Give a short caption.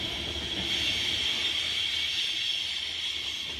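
BNSF freight train passing close by.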